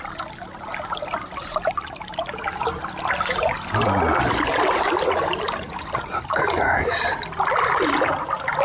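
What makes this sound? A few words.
water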